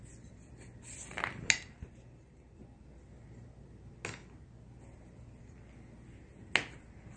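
Sharp clicks and taps of a pencil knocking on a tabletop as a cat paws at it. There is a short flurry of clicks about one and a half seconds in, then single clicks at about four and six and a half seconds in.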